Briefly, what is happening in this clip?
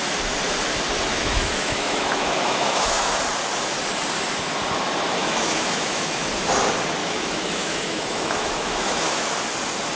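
Wieland IS-56 5.5 kW industrial vacuum cleaner running at full suction, with a steady loud rush of air as the floor nozzle and flexible hose suck up spilled material.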